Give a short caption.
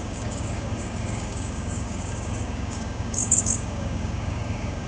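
Small metallic clicks and ticks of a screwdriver working a screw on a galvanised blower housing.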